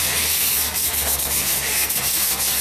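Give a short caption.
Pitt artist pen scribbled over drawing paper, its tip rubbing across the sheet in quick, irregular strokes.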